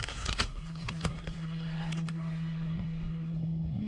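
Steady low hum of an idling truck engine heard inside the cab, with a few sharp clicks and knocks in the first second or so as the fridge door and its contents are handled.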